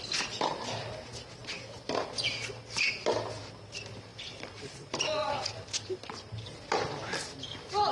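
Tennis rally: a ball struck by rackets and bouncing on a hard court, sharp pops every second or two, with spectators' voices in between.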